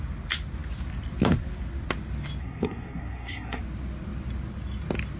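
Glock 17 pistol parts being handled and taken apart by hand: a string of sharp clicks and clacks of the slide and small metal parts, about eight in all, the loudest knock about a second in, over a low steady hum.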